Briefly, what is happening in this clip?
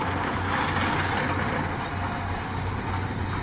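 Yanmar YH850 combine harvester's diesel engine and threshing machinery running steadily as it harvests rice.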